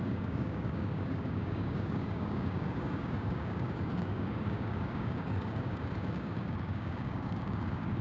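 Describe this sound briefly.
Launcher E-2 oxygen-rich staged-combustion LOX/kerosene rocket engine, about 22,000 lbf of thrust, firing continuously on a test stand: a steady, deep rushing noise that holds at one level without change.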